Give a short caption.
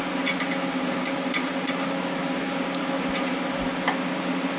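Ratchet wrench clicking in short irregular runs as the bolts of a steel front differential skid plate are worked.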